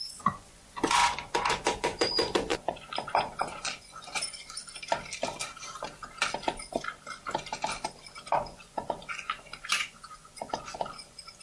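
A cat and a chihuahua-pug mix dog eating from their food bowls side by side: quiet, irregular chewing with crunches and clicks, with a quick run of them about one and a half seconds in.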